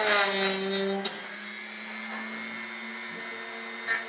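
Handheld rotary tool with a small cut-off wheel running with a steady whine. It is louder for about the first second, then runs on steadily at a lower level.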